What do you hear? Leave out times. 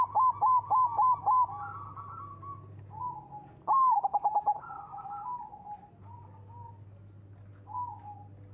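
Zebra dove (perkutut) cooing.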